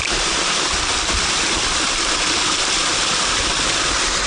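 River water running, a steady rushing noise, with one short sharp click about a quarter of a second in.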